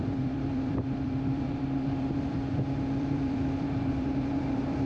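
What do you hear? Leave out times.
Honda CB400 Super Four's inline-four engine running at a steady cruise on the road, with wind on the microphone.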